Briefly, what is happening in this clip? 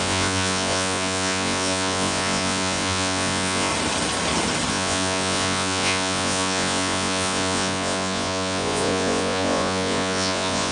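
Tap water running steadily into a sink, a constant wash of noise, likely from the coriander being rinsed under the open tap.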